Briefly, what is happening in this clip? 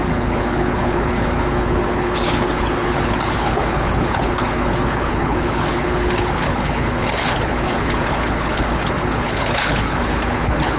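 Steady hiss with a faint low hum beneath it and scattered brief clicks and crackles.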